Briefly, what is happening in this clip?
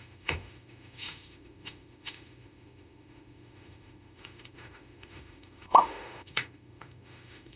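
Scattered light clicks and taps of a wooden spoon against plastic containers as rice is mixed and packed into a plastic triangle onigiri mould.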